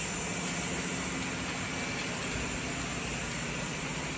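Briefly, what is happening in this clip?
Dorner adjustable incline belt conveyor with a plastic modular belt running: a steady low motor hum and belt rattle under a continuous hiss.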